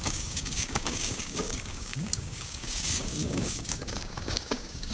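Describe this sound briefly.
Mountain bike descending a rough, muddy trail at speed: a constant loud rush of wind on the microphone, with the tyres churning through slick mud and many short rattles and knocks from the bike over the ruts.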